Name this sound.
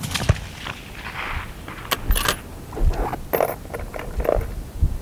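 rifle shot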